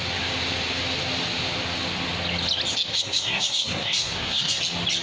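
Caged green parakeet chirping in a rapid series of short, high calls that start about halfway through, over a steady low hum.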